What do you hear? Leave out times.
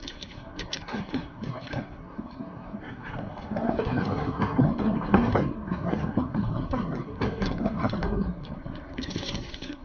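Electric bike's tyres rolling over a footbridge's plank deck.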